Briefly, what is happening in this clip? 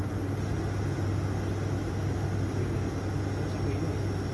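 Steady drone inside the cockpit of an ATR 72-600 turboprop in flight on approach: its Pratt & Whitney PW127M engines and propellers give a strong low hum under a broad rushing noise, with a thin high whine above.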